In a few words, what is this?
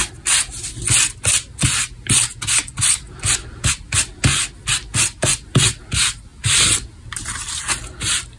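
ink pad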